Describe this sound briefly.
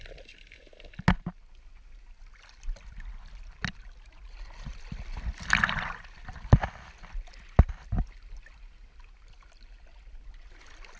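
Muffled underwater sound through a GoPro's waterproof housing: a steady hiss with a few scattered clicks.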